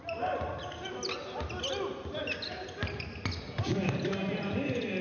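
A basketball bouncing on a gym floor amid the voices of players and spectators echoing in a large gym, with short high sneaker squeaks in the middle.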